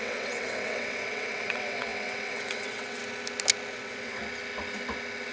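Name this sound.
drill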